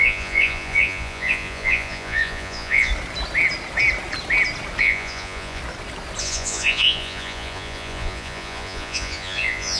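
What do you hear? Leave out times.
Songbirds calling over a steady background hiss.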